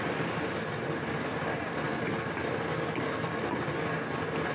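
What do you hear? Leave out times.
Cleaver chopping raw chicken on a thick wooden chopping stump.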